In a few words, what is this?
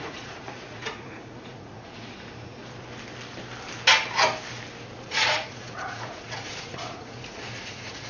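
paper napkin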